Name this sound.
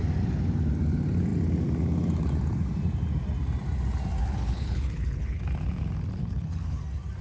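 motorcycle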